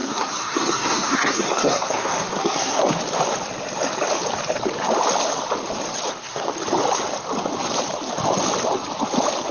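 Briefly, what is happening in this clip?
Footsteps wading through shallow water, splashing with each step in an uneven rhythm.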